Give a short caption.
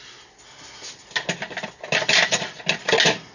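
Dishes and utensils clinking and clattering on a kitchen counter as a bowl of soup is set up with a spoon.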